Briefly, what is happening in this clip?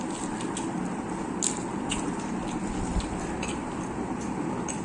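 Close-up eating sounds of a person chewing a fried fritter eaten by hand: wet mouth smacks and many short clicks over a steady low hiss.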